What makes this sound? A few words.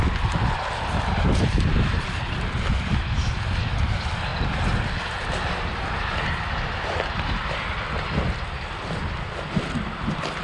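wind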